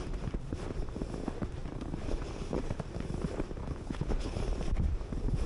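Footsteps in fresh snow, an irregular run of soft steps.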